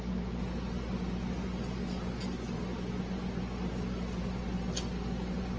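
A steady low electrical or mechanical hum, like a fan or appliance running, with a few faint soft clicks from chewing crispy fried fish.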